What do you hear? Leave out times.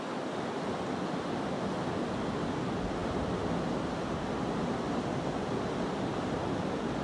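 Rushing whitewater of a rocky mountain river: a steady wash of water pouring over and around boulders in shallow rapids.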